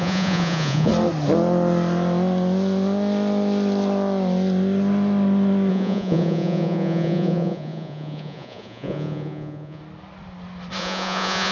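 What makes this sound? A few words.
rally car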